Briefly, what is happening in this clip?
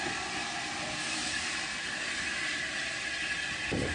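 Steam hissing from an 1893 LSWR T3 class 4-4-0 steam locomotive. The hiss is steady and slowly fades as the engine draws away.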